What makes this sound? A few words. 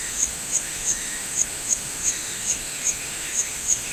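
insect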